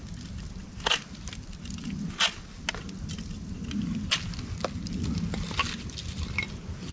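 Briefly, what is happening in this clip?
Handling sounds of a folding saw and a carved stick.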